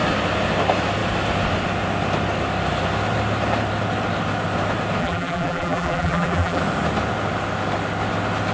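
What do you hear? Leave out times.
KiHa 75 diesel railcar train approaching and passing close by at speed.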